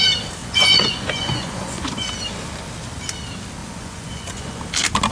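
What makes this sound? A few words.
animal call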